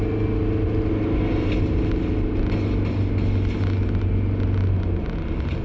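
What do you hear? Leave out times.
Car driving along a road: a steady rumble of engine and tyres.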